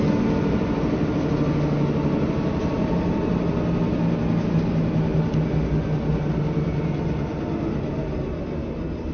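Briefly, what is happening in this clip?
Single-decker bus's diesel engine heard from inside the saloon near the back.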